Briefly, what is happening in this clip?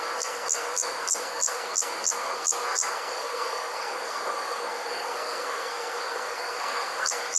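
Summer night insect chorus.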